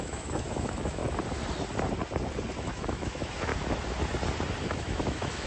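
Wind buffeting the microphone in gusts, over the low rumble of an Isuzu Elf light truck and its tyres as it drives along.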